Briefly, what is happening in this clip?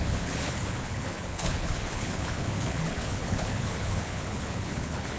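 Steady rain hiss over shallow water pooled on a flat rooftop, with wind rumbling on the microphone. Repeated sharp splashes as a person runs, kicks and belly-flops through the water.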